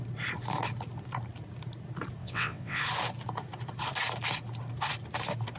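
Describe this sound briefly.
Close-miked eating of spicy mala tang: chewing and slurping the broth and noodles, with spoon and chopsticks clicking against a small bowl.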